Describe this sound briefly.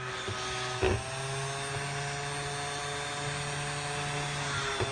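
Battery-powered hover soccer disc's fan motor running with a steady whine, its pitch dipping and recovering now and then as the disc glides. Several sharp knocks sound as the disc is kicked around.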